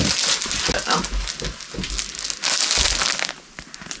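Clear plastic packaging around a new shirt crinkling as it is handled, in irregular bursts with a few soft thumps, dying down near the end.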